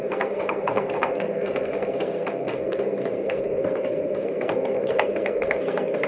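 Rapid, irregular clicking of a utensil against a steel bowl as thick gram-flour batter is beaten, with a steady hum underneath.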